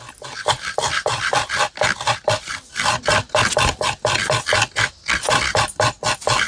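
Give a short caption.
A heavy curved knife striking a dry coconut's shell.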